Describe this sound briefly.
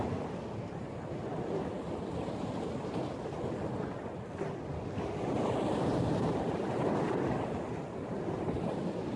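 Ocean surf in a windstorm.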